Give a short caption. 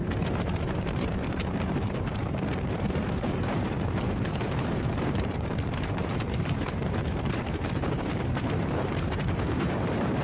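Wind blasting the microphone on a moving motorboat.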